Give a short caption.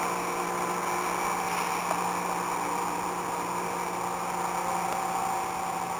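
A steady mechanical drone with a few faint held tones that fade in and out.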